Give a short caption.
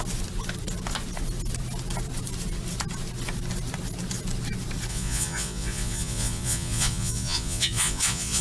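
Light scattered clicks and taps of metal engine parts and hand tools being handled.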